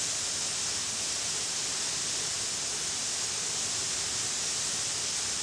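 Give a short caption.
Large river waterfall pouring over rock ledges: a loud, steady rush of falling water with a strong hiss.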